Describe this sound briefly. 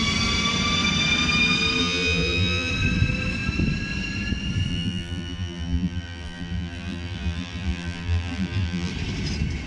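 ČD class 380 (Škoda 109E) electric locomotive pulling away with a passenger train.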